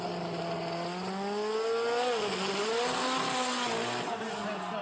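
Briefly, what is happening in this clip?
ZAZ Zaporozhets engine revving hard and accelerating from a drag-race launch, its pitch climbing and dropping several times through gear changes.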